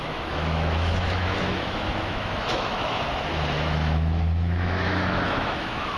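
A motor vehicle engine running close by: a steady low hum that swells and eases a little, over constant road and wind noise.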